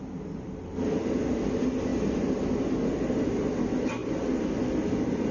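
Steady roar of a gas burner under a large aluminium cooking pot, stepping up louder about half a second in.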